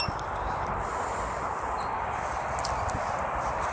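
Light footsteps on grass under a steady outdoor rumble and hiss on a handheld phone's microphone, with one short rising bird-like chirp right at the start.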